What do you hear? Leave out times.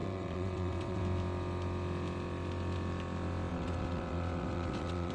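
Microlife BP A6 BT blood pressure monitor's small air pump humming steadily as it inflates the arm cuff.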